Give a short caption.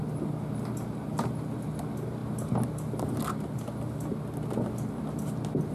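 Six-week-old kittens playing: scattered, irregular light taps, knocks and scuffles of paws, small toy balls and the carpeted cat tree on a wooden floor, over a steady low room hum.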